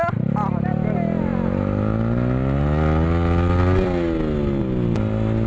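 Yamaha R15's single-cylinder engine revving up under acceleration, its pitch climbing steadily for about four seconds, then falling away and running at a steady pitch near the end.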